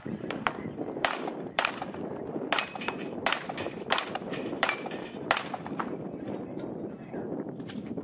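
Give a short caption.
Rapid semi-automatic gunfire, shots coming in quick strings with short pauses between them.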